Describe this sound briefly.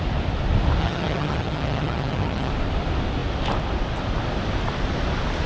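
Steady roar of rushing water from a waterfall, with wind buffeting the microphone.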